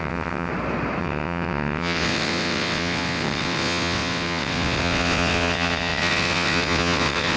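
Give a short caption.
Large bus driving past close by.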